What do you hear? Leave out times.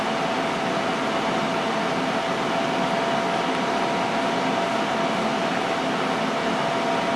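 Steady whir of computer cooling fans, with a few faint steady tones in it, while the motherboard's BIOS is being flashed.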